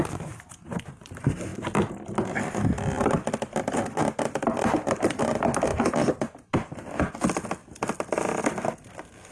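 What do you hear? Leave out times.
Cardboard toy packaging being torn and handled: irregular crackling, crinkling and ripping.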